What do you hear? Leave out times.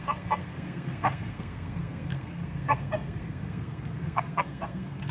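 Rooster clucking in short quick runs of notes again and again.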